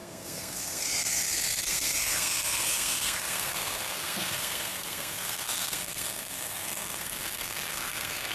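Wet dhapata dough (jowar-flour flatbread) sizzling as it is laid face-down from a damp cotton cloth onto a hot, oiled tava griddle. The sizzle swells about half a second in, then settles to a steady hiss.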